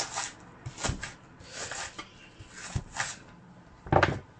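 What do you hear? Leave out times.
Kitchen knife and dishes being handled on the counter.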